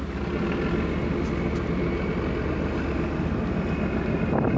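Tugboat's diesel engine running with a deep, steady throb, with propeller wash churning the water alongside. It swells briefly louder near the end.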